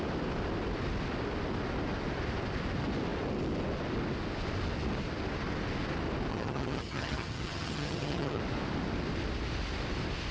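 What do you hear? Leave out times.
Freefall airstream rushing over the microphone: a loud, steady wind noise.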